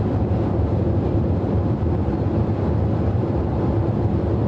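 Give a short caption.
A car cruising at highway speed, heard from inside the cabin: a steady, loud low rumble of tyre and road noise with engine drone.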